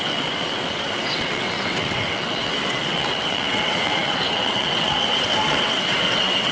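A steady high-pitched drone over a soft background hiss, with a few faint short chirps.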